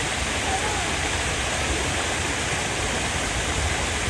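Steady rush of water spilling over a low concrete wall.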